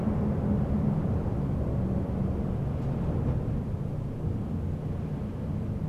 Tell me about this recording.
night. I awoke. there was snowy storm outside